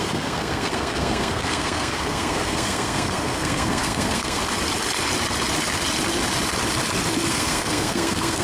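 Swollen mountain river in flood, thick with mud, rushing steadily, with a few brief clicks around the middle.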